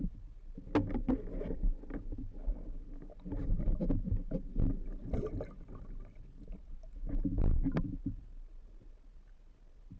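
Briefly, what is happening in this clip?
Muffled underwater sound of a diver moving and handling a speared fish on a wooden spear gun: low rumbling water movement with scattered knocks and clicks.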